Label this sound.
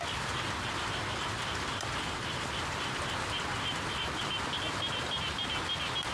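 tongs and wok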